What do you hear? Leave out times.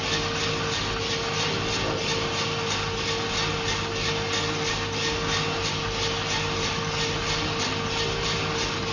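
Skywalker drum coffee roaster running early in the roast, before first crack: its drum turning with the beans tumbling inside and its fan blowing. A steady whir with a constant hum.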